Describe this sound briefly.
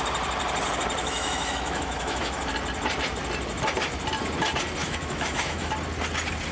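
EMD GP7 diesel locomotive, with its 16-cylinder 567 two-stroke engine, running steadily as it passes close by. The engine drone fades and the passenger cars roll past behind it, their wheels clicking over the rail joints.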